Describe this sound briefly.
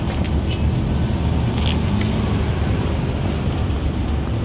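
Steady road traffic noise with some wind on the microphone.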